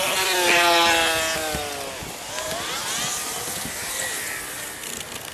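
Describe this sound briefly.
Cordless power saw cutting a vent hole through asphalt shingles and roof decking. Its buzz wavers in pitch as the blade loads and frees.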